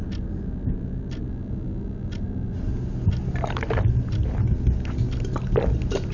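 A man gulping water from a glass in a run of wet swallows over a steady low hum, the swallows starting about halfway through.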